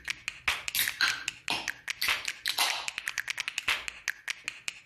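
Fingers tapping on the top of an aluminium beer can: a quick, uneven string of sharp taps.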